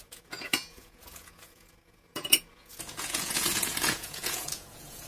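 A frying pan and a plastic cutting board clacking as a pie is flipped out of the pan, with a few soft knocks, then one sharp clack about two seconds in. Parchment paper then rustles as it is peeled off the pie.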